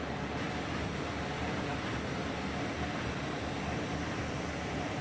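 1999 Muller Martini Presto gatherer-saddle stitcher running: a steady mechanical clatter with a louder beat repeating about once a second.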